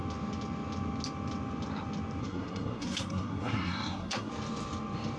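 Steady hum of a diesel heater running, with a faint steady whine, and a few light clicks from fishing tackle being handled; one sharp click about four seconds in is the loudest.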